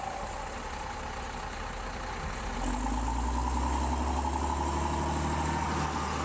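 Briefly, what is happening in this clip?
Motor grader's diesel engine running, its speed rising and falling as it works. After a cut, a road roller's diesel engine runs steadily and more quietly.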